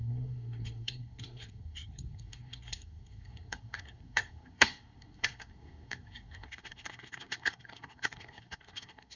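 Small metallic clicks and ticks from a screwdriver driving the aiming-adjustment screw through its spring on a headlight rim, irregular and scattered, with one sharper click about four and a half seconds in.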